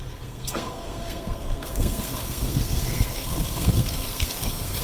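A switch click less than a second in, then the boat's bilge pump running on its manual setting, with a faint steady hum. From about two seconds in its discharge jet splashes onto the pavement and a plastic storage box.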